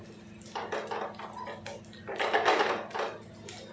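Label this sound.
batter spreading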